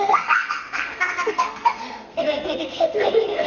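A toddler laughing over and over in short bursts, cracking himself up.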